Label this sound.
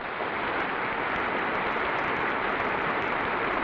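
applause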